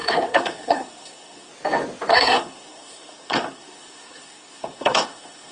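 Steel lathe spindle being pushed by hand into its tapered bronze headstock bearing, giving a string of irregular metallic clinks and knocks as metal meets metal. The knocks are separate and uneven, bunched most closely between one and a half and two and a half seconds in.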